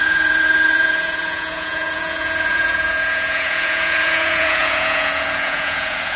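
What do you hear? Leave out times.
Radio-controlled scale Bell 429 helicopter in slow flight: a steady whine from its drive over the rush of its symmetrical-airfoil scale rotor blades.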